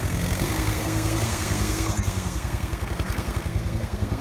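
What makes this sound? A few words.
ATV engine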